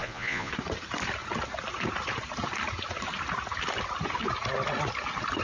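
Shallow stream water trickling and splashing over rocks, with many small irregular splashes and drips.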